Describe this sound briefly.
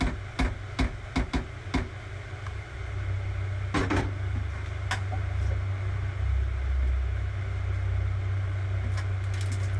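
Kitchen sounds at a gas stove: a steady low hum.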